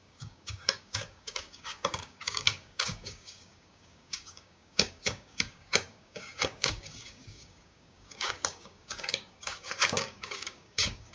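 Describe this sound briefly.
Tarot cards being shuffled in the hands: quick runs of papery clicks and flicks, in bursts separated by short pauses.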